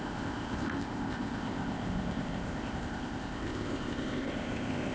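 Steady low hum of a running engine, with one short click about a second in.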